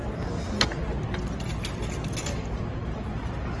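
Street ambience with a steady low rumble of traffic, a sharp click about a second in and a few lighter clicks after it.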